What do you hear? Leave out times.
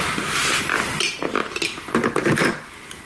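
Hard plastic toy parts of a VTech alphabet train clicking and clattering as the toy is handled.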